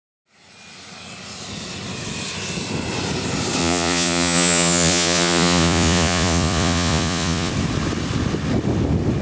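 Twin-engine propeller plane passing low overhead with its wheels down. The sound builds from faint to loud and peaks about halfway through, where a high whine drops in pitch as the plane goes by, then stays loud as it moves off.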